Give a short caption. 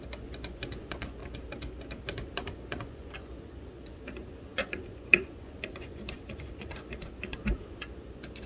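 Long screwdriver turning the mounting screws of a Noctua NH-L9x65 low-profile CPU cooler down through its heatsink fins.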